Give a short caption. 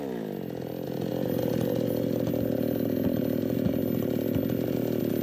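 New West 628 two-stroke chainsaw at full throttle cutting into a sengon tree trunk, its pitch dipping and wavering under the load of the wood.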